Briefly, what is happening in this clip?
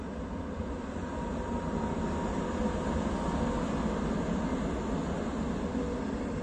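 CFL Class 3000 electric locomotive no. 3008 hauling double-deck passenger coaches passes close by.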